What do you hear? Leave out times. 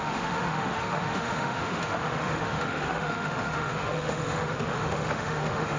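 Diesel engine of a tracked asphalt paver running steadily.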